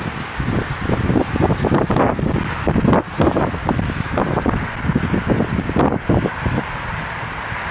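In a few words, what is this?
wind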